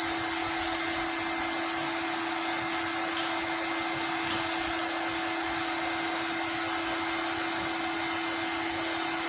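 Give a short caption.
800 W water-cooled CNC router spindle running steadily at high speed: a constant whine, with a fainter high-pitched whine above it.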